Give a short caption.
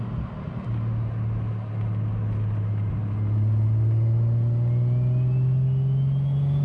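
Car engine heard from inside the cabin, pulling through the gears.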